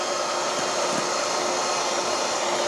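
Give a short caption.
Electric hand mixer beating cake batter.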